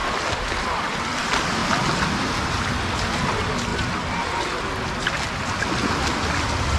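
Beach ambience: a steady wash of sea surf and wind, with faint voices of beachgoers and scattered short clicks.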